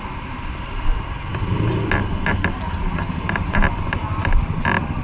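Footsteps and small knocks as a person pushes through a glass shop door and walks in, over a low rumble. A thin steady high tone comes in about halfway through.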